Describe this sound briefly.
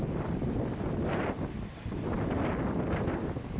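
Wind buffeting the camera's microphone: a steady, loud, low rumble.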